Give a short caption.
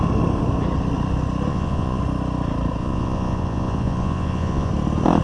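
2024 Yamaha YZ250F's 250cc single-cylinder four-stroke engine under way on a dirt track, revving up hard in four spells of acceleration with rising pitch.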